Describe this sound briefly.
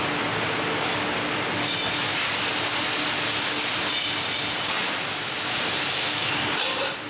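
Cold-chamber die casting machine running through its cycle: a steady hydraulic hum with occasional metallic clanks.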